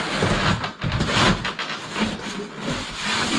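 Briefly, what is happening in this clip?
A cardboard box being opened.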